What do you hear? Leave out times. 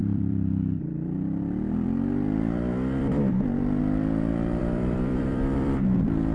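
Honda CRF1000L Africa Twin's parallel-twin engine pulling away and accelerating through the gears, its pitch climbing and dropping back with each shift.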